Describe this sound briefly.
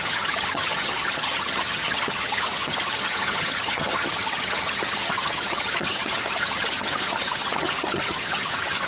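Small mountain stream spilling over a low stone ledge onto rocks: a steady trickling splash with scattered, irregular plinks of single drops.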